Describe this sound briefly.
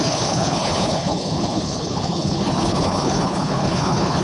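Jet engines of an Airbus A319-111, CFM56-5B turbofans, running at taxi power: a steady, loud rushing engine noise.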